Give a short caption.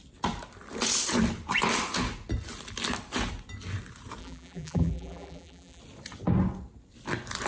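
Thick pink slime being squished, pressed and stretched by hand, giving irregular bursts of sticky clicking and popping.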